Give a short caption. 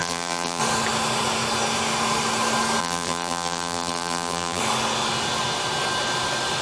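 Steady rush of air from the WeCreat Vision Pro laser engraver's exhaust and fume-extraction fans.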